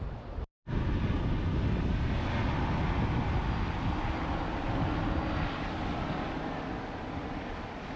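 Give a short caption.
Steady wind rumbling on the microphone, mixed with waves breaking on a shingle shore.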